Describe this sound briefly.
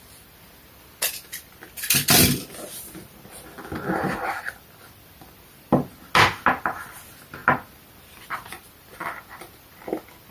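Paperboard smartphone box being handled on a table: sharp clicks and knocks as it is cut open with a utility knife and the lid and tray are set down.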